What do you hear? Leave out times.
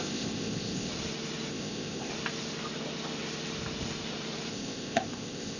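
Wood offcuts being thrown into a steam locomotive's firebox, a wood fire laid to raise steam slowly: scattered knocks of timber on timber and metal.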